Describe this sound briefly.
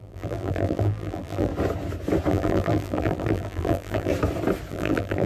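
Raw potato strips shaken in a sealed silicone storage bag with cornstarch to coat them.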